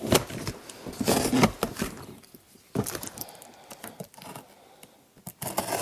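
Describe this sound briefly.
Small knife cutting through the packing tape on a large cardboard box.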